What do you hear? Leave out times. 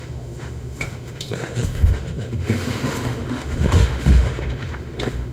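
Close-up eating sounds: chewing noodles, with faint mouth clicks and small knocks.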